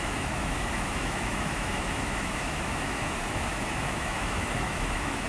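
A waterfall pouring over a stone weir into a foaming plunge pool, making a steady, unbroken rush of water.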